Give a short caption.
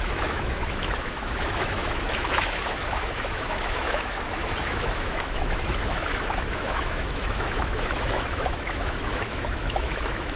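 Steady seaside ambience: a continuous rushing wash of wind and surf, with a strong low rumble underneath.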